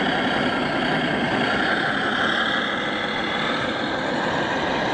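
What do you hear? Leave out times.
Diesel-truck engine sound from radio-controlled model fire trucks, running steadily and changing pitch and character a few times.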